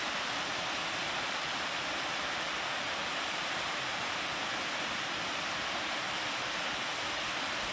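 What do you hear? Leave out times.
Steady, even rushing hiss that starts abruptly and holds unchanged throughout, with no clicks or pauses.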